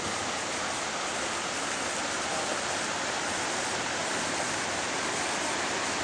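Steady rush of a fast-flowing river running over rapids, an even hiss of water.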